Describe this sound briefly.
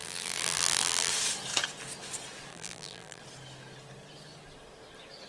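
Plastic wrap crinkling and rustling as it is handled around dyed hard-boiled eggs, in irregular bursts.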